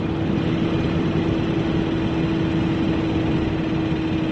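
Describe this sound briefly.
Motorcycle engine running steadily at cruising speed.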